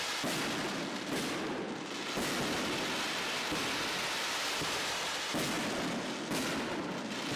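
Loud professional aerial fireworks display: shells launching and bursting overhead, about six sharp bangs over a continuous din of detonations.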